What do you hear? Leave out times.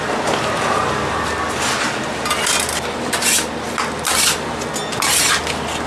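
Metal tools clinking and knocking on a stainless steel candy-making table: about a dozen sharp clanks at irregular intervals.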